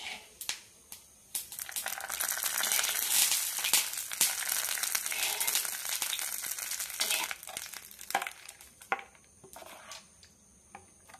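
Hot oil with mustard seeds and curry leaves sizzling for about six seconds as a tempering is added to coconut chutney. Near the end, a spoon scrapes and clinks in a steel bowl as it is stirred in.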